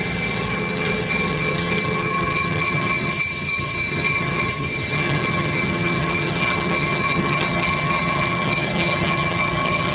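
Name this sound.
diesel locomotive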